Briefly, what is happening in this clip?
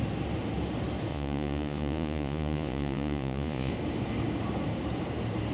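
Steady road noise of a car driving on a multi-lane freeway, heard from inside the cabin: tyre and engine rumble with a low, even hum.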